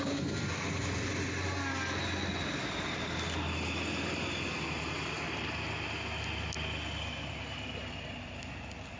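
Thunder Tiger Katana 45 radio-controlled aerobatic plane's engine running at high throttle as it takes off and climbs away, its drone slowly falling in pitch and fading with distance. A single sharp click about six and a half seconds in.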